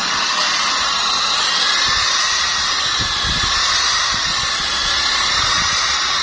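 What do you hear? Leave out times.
Makita electric drill spinning a wool buffing pad against a sanded plastic headlight lens: a steady motor whine whose pitch wavers slightly.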